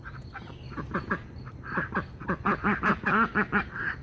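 Domestic ducks quacking in a run of short quacks, sparse at first and then several a second from about halfway through.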